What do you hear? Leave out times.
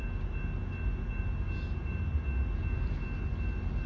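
A steady low rumble.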